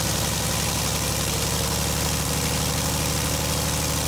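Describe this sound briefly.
UL Power UL520iS flat-four aircraft engine running steadily, turning a pusher propeller.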